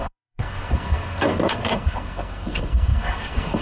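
Several sharp clicks and knocks over a low rumble, from someone moving about inside a pickup truck's cab. A quick cluster of three or four clicks comes about one and a half seconds in, with single knocks later. The sound cuts out briefly near the start.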